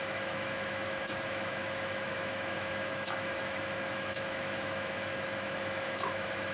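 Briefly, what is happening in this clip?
Computer mouse clicking as pen-tool points are placed.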